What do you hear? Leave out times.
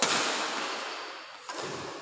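Badminton rally.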